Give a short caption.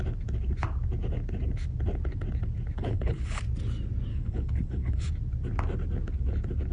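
Pen writing on lined spiral-notebook paper.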